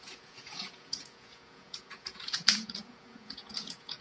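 Light plastic clicks and taps from handling a Huawei Honor Holly smartphone with its back cover off and its removable battery out, with one sharper click about two and a half seconds in.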